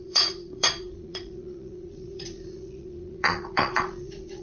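Tomato pieces scraped off a ceramic plate with a spoon into a stainless steel mixer-grinder jar: a few sharp clinks of spoon and plate against the steel in the first second and a half, and a cluster of knocks about three and a half seconds in, over a steady low humming tone.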